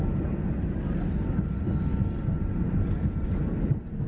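Passenger train running, a steady low rumble heard from inside the carriage, briefly dropping in loudness about four seconds in.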